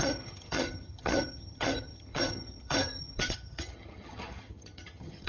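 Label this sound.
hammer on anvil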